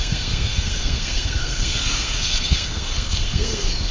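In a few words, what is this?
RC car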